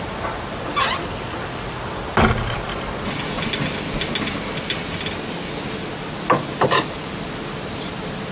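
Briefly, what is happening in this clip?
Footsteps and handling noise as things are moved and set down.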